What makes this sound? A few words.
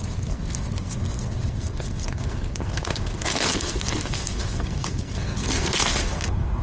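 rustling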